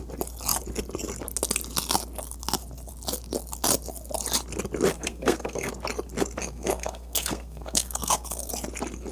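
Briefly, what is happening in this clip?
Close-miked, loud chewing of crusty pizza crust: dense, irregular crunching and wet mouth sounds with no talking.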